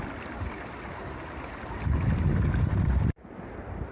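Steady rush of a fast-flowing river, with a louder low rumble for about a second near the middle. The sound then drops off abruptly.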